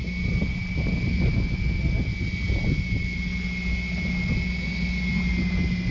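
Fishing boat's engine running with a steady drone and a thin high whine, over uneven low rumbling.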